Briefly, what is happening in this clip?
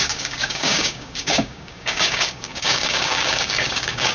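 Off-camera rustling and handling noise with scattered clicks and three sharp knocks.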